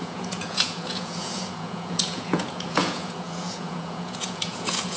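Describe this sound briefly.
Close-up eating sounds: scattered small clicks, crackles and smacks of chewing and of fingers picking fried fish off its bones on a ceramic plate, over a steady low hum.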